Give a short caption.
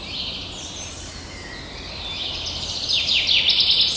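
Songbirds singing and calling in a spring pine forest: many short overlapping calls and songs.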